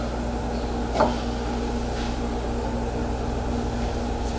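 Steady background hum and hiss of the room, like air conditioning, with a brief faint squeak about a second in.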